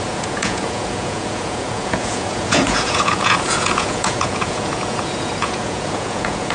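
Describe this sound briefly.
Scattered sharp clicks and ticks over faint room hiss.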